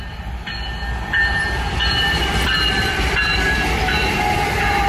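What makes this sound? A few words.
freight train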